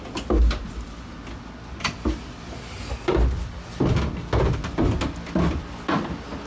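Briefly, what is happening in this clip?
About ten irregular knocks and thumps of a person moving about and handling things.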